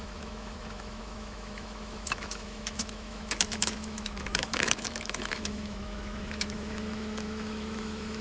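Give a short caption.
Steady hum of a bucket truck's running engine.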